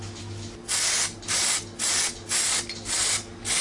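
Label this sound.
spray paint can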